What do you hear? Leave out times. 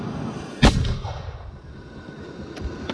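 Aerial fireworks going off in a steady series.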